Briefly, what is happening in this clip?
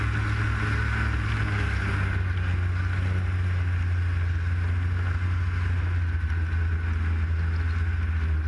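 Arctic Cat snowmobile engine running steadily at trail speed, heard from the rider's seat, with a low drone.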